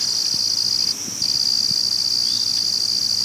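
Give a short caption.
Insects singing in a steady, high-pitched chorus.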